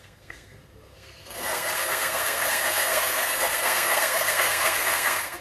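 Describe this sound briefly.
A metal ring mould rubbing and scraping on a floured wooden cutting board as a curd patty is shaped in it.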